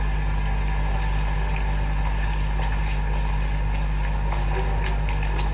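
Steady low hum with a faint hiss, and a few faint ticks near the end.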